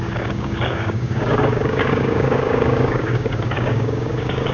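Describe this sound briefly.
Yamaha Grizzly ATV engine running at low throttle in mud and water.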